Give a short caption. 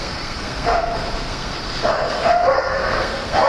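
A group of dogs barking over one another without pause, many voices at once.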